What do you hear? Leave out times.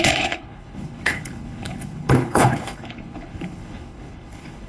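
Hands working small metal parts on an electric scooter hub motor's axle.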